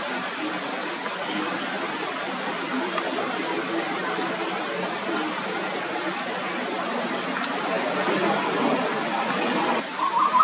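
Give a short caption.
Steady background hiss.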